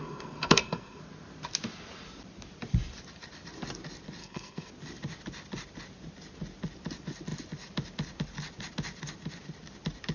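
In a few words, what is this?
paintbrush scrubbing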